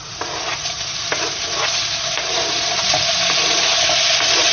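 Diced gammon sizzling as it is scraped into a very hot frying pan, the frying growing steadily louder as more meat goes in, with sharp taps of the spatula about every half second.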